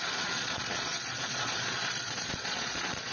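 Electric arc welding on steel plate: the arc runs steadily with a sizzling hiss and a few sharper pops.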